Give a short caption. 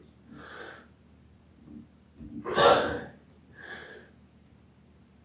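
A man's short, heavy breaths, five in all.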